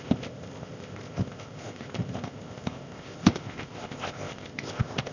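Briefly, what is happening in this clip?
A silicone pastry brush dabbing a glaze over the crust of a freshly baked loaf in a metal loaf tin: faint brushing with scattered sharp taps.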